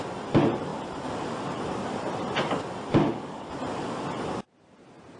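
Boosted recording hiss with a small glass knocking twice, a faint tick then a sharper knock about half a second later: a glass shifting and then dropping. The same pair of knocks is heard twice. The hiss cuts off suddenly near the end.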